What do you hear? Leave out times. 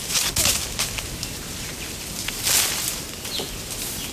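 Leafy branches rustling and shaking as someone climbs through a tree picking fruit, with scattered snaps and knocks of twigs.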